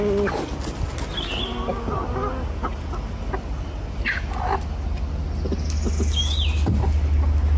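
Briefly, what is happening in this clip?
Chickens in a backyard flock clucking and calling now and then, with a few short high chirps.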